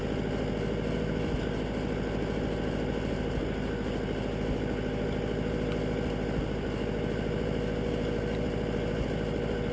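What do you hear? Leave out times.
Massey Ferguson 202 Workbull tractor engine idling steadily, an even drone with no change in speed.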